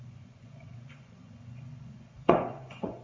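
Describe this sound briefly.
A low steady hum.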